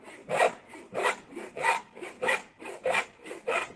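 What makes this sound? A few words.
hand saw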